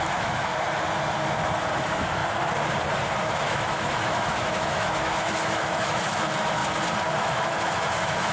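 Claas Jaguar 980 forage harvester running under load as it chops maize, a steady machine noise with a constant high whine, mixed with the engine of the Fendt tractor pulling the trailer alongside.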